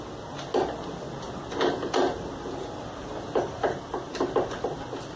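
Metal wrench clicking and knocking against the bolts at the top of a motorcycle engine: several short, irregular metallic clicks, the loudest about two seconds in.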